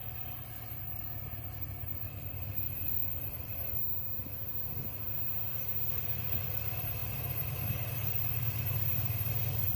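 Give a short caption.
Diesel locomotives of a freight train rumbling as they approach through a tunnel, the engine drone growing steadily louder.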